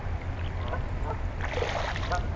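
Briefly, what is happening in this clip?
Creek-side outdoor ambience: a steady low wind rumble on the microphone, with scattered short animal calls.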